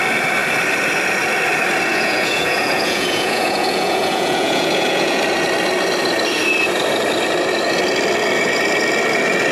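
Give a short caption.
Radio-controlled Scania tractor-trailer running with its simulated diesel engine sound, a steady drone.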